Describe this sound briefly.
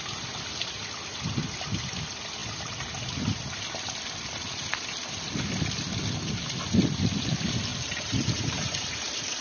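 Small river waterfall trickling and splashing steadily over moss and roots onto stones.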